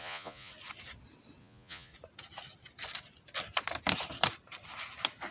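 Paper pages of a hand-drawn picture book being handled and turned: rustling with a string of sharp crackles, loudest as a page flips over about four seconds in.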